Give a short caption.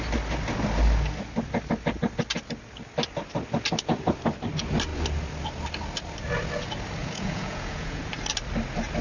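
Hand ratchet clicking in quick runs while camshaft bearing-cap bolts are turned on a DOHC cylinder head, with scattered metal ticks from the tools.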